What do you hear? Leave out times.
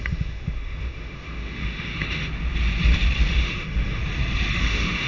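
Snowboard sliding and scraping over groomed snow, with wind rumbling on the camera microphone.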